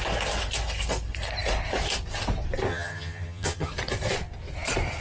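A large cardboard shipping box being cut open with a blade and its taped flaps pulled apart: irregular scraping, crinkling and sharp clicks of cardboard and packing tape.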